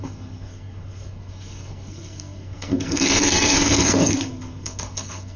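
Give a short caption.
Industrial sewing machine stitching a folded waistband onto fabric in three short runs.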